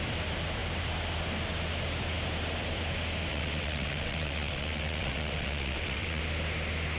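Airstream rushing over a microphone mounted outside a light aircraft in flight: a steady, loud hiss with the engine and propeller drone faint beneath it. About seven seconds in it cuts to the steadier, lower engine drone heard from inside the cockpit.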